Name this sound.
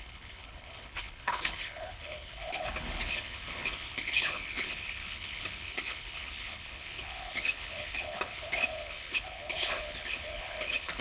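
frying onions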